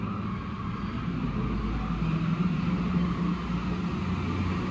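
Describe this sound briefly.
Alstom NS-93 rubber-tyred metro train pulling into the station.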